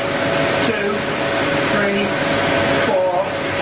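Steady rushing air from a CO2 laser machine's blowers (air assist and fume extraction) running through a timed burn into an acrylic block, with a faint steady hum.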